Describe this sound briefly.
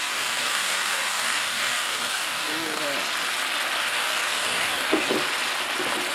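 Salsa verde and ham juices sizzling steadily around a ham steak searing in a hot Lodge cast iron skillet, an even frying hiss.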